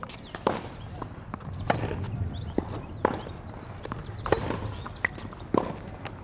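Tennis rally on a hard court: sharp pops of racket strings striking the ball and the ball bouncing, about one every second and a quarter, with lighter footfalls and shoe scuffs between the hits.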